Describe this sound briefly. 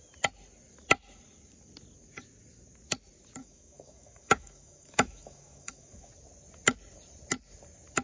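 A heavy fixed-blade knife with an N690 steel blade.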